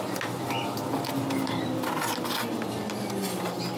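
Light clicks and taps of small dry twigs and a plastic glue bottle handled on a wooden work table. The sharpest click comes right at the start, a second about half a second in, then a few softer ticks, over a faint steady hum.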